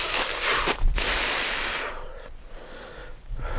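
A person breathing hard close to the microphone: a long breathy rush for about two seconds, then quieter.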